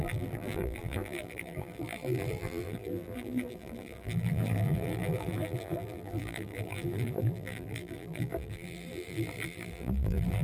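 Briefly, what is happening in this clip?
A scuba diver breathing underwater, heard through the GoPro housing.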